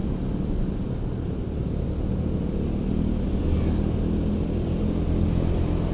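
Carburetted Honda Beat scooter's engine running steadily at riding speed, a low drone under road and wind noise on the rider-mounted microphone.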